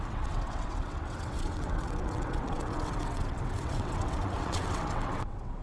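Wind buffeting the microphone outdoors: a steady low rumble with a rushing hiss and fine crackling through the middle, cutting off abruptly about five seconds in.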